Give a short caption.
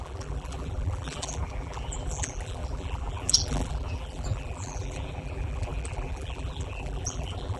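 Wild songbirds calling around a backyard suet feeder.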